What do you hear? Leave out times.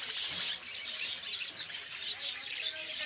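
A flock of caged budgerigars twittering together: many overlapping short, high chirps in a dense, unbroken stream.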